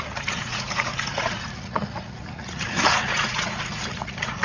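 Water sloshing and splashing in a plastic-lined crate as it is handled, with a louder splash about three seconds in and small knocks of the plastic crate, over a steady low hum.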